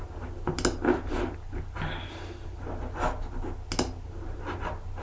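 Computer mouse clicks with faint desk handling, sharp clicks about a second in and again near four seconds, over a low steady hum.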